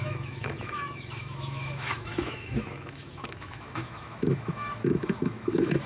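Hard clunks and knocks of a countertop blender's jar being set onto and fitted to its motor base: one knock about four and a half seconds in, then a quick cluster of knocks around five to six seconds. Chickens cluck in the background.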